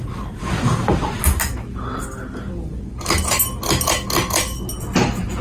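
Harbor Breeze Builder's Best 52-inch ceiling fan running, with a quick run of sharp clicks, about eight in a second and a half, a little past halfway.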